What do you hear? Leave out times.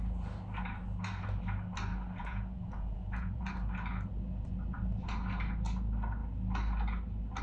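Closet doors rattling and knocking in quick, irregular strokes over a loud steady low hum, picked up by a home security camera's microphone; the sound could be a draft moving the doors.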